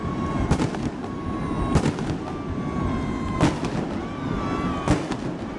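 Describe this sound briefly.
Indoor stadium fireworks going off.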